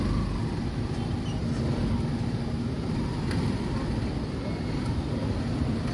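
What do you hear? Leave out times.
Motorcycle tricycle engine running with a steady hum while on the move, heard from inside its sidecar, over road and street-traffic noise.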